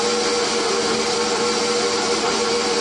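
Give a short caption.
Electric stand mixer running steadily with a constant motor hum, blending dry bath bomb powders (baking soda, cream of tartar, SLSA and kaolin clay) in its stainless steel bowl.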